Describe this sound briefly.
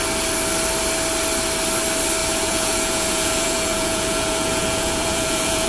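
Aircraft gas turbine running steadily: a constant high whine over a loud rushing hiss.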